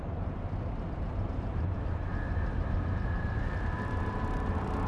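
Low, steady city traffic rumble that slowly grows louder. A faint high steady tone comes in about two seconds in, and a lower one about four seconds in.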